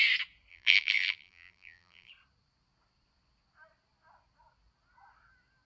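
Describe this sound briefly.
Black francolin giving one call phrase.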